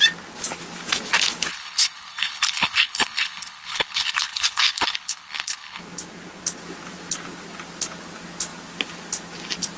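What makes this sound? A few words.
clicks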